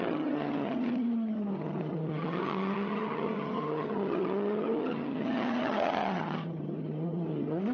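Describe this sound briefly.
A sports car's engine revving hard, its pitch repeatedly climbing and falling, together with a police siren wailing up and down, as in a car chase.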